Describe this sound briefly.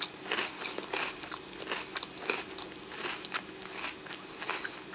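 A person chewing a mouthful of oatmeal square cereal in milk.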